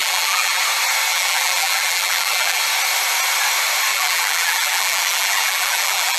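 Metal lathe running at a steady speed with a rectangular block whirling in its four-jaw chuck: a steady high whine over a rushing noise. It starts to wind down at the very end.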